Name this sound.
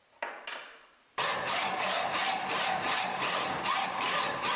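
hacksaw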